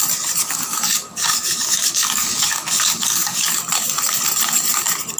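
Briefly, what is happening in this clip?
Wire whisk beating egg and sugar in a stainless steel bowl: a rapid, continuous clicking and scraping of the wires against the metal.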